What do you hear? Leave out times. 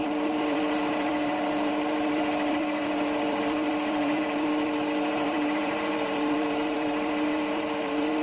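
Mini metal lathe: a few clicks and knocks as the three-jaw chuck is tightened with its key.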